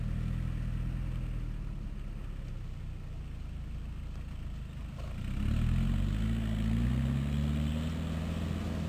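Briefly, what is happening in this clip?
Engine of an off-road 4x4 working through deep mud.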